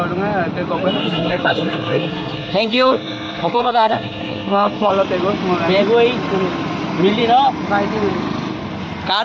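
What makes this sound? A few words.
speech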